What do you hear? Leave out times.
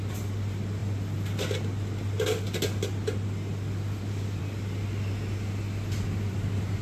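A steady low machine hum.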